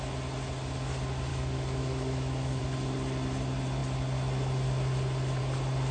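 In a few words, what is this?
engine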